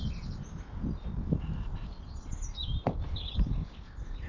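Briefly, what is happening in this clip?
Birds chirping and singing throughout.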